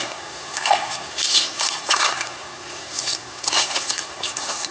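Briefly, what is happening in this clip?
Cardboard sleeve and plastic wrapping of an inner-tube package being torn open and pulled off by hand.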